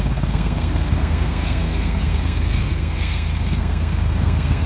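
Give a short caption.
UH-60 Black Hawk helicopter running on the ground with its rotors turning, warming up before takeoff: a steady heavy rotor thrum with a constant high turbine whine from its twin T700 turboshaft engines.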